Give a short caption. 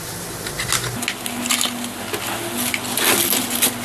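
Irregular clicks and taps of small plastic parts being handled and pressed together as the front end of a Tamiya TT-01 radio-controlled car chassis is reassembled by hand.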